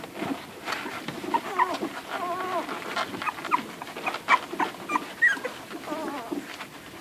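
Nursing Irish red and white setter puppies whimpering and squeaking in short, wavering cries, among many small clicks.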